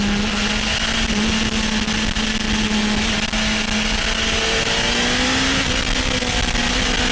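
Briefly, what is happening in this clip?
BMW S1000RR inline-four sport-bike engine at high revs, heard from an onboard camera at track speed under heavy wind noise.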